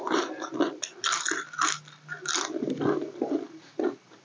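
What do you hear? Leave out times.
Close-miked eating sounds: a person chewing and crunching crisp food, with many short irregular crackles, including bites of crisp fried papad.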